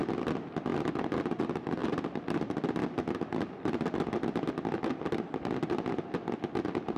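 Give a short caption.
Aerial firework shells bursting in a continuous barrage: dense, rapid bangs and crackle with no gaps.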